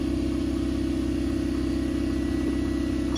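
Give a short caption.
Shop air compressor running with a loud, steady drone.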